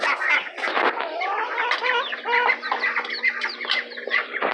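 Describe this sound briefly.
Backyard chickens clucking and calling, a busy run of short overlapping calls.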